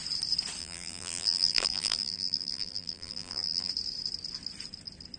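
Insects droning steadily with a high, continuous tone that fades near the end, with a couple of short clicks about one and a half seconds in.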